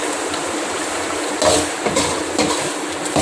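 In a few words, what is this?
spoon in pot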